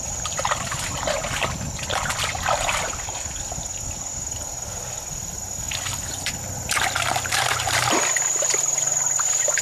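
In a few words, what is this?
water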